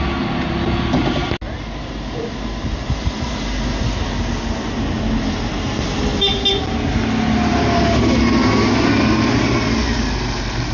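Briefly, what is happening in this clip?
Dennis Elite 6 refuse trucks working wheelie bins: the engine running with a steady hum while the rear bin lift raises and tips the bins, the plastic bins knocking and clattering against the lift and hopper.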